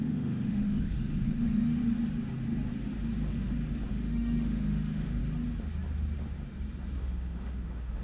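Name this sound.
ambient rumble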